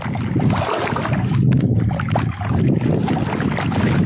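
Wind buffeting the microphone over water sloshing and lapping, with the low rumble swelling and easing in repeated surges.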